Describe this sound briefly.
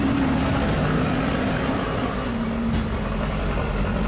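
Diesel engine of a backhoe loader running under load while it digs and pushes soil.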